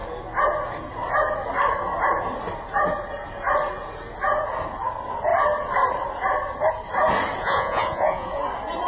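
A dog barking repeatedly in short, even barks, about two a second.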